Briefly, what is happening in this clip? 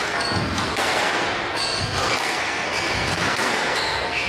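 Squash rally.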